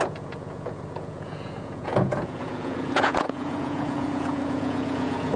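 Nissan Z22 four-cylinder with headers and a Flowmaster exhaust idling, heard from inside the pickup's cab, with a few light clicks. About two seconds in its note gets louder and steadier, and clunks near three seconds in fit the door being opened.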